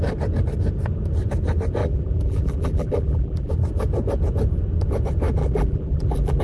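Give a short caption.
A coin scratching the silver coating off a lottery scratch-off ticket: quick rasping strokes in short runs, with brief pauses as it moves from one spot to the next.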